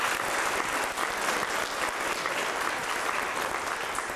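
Audience applauding: many hands clapping in a dense, even patter that slowly dies away toward the end.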